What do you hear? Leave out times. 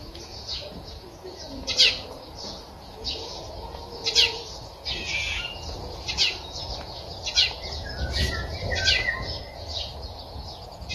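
Wild birds singing, black-naped orioles among them.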